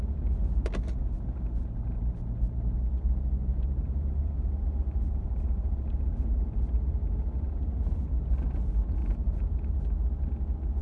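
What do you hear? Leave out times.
Car driving slowly on an unpaved forest road: a steady low engine and road rumble.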